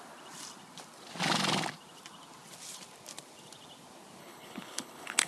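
A horse vocalises once, loud and about half a second long, about one and a half seconds in. A few faint sharp clicks follow near the end.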